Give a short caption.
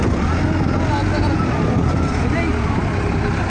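TCM 815 wheel loader's diesel engine running under working load, its pitch stepping up and down as the revs change, with a wavering whine rising and falling over it.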